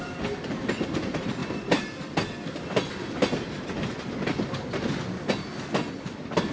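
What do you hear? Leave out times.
Freight cars (covered hoppers and tank cars) rolling past close by, their wheels clicking over the rail joints in a steady rhythm.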